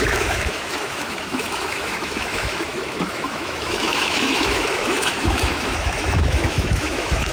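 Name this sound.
water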